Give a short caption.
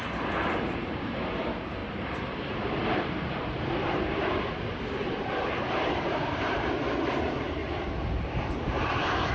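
Jet engine noise of a Qantas Boeing 737 airliner flying low overhead on approach with its landing gear down.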